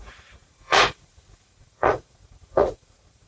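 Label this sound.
palette knife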